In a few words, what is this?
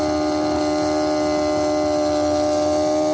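motorcycle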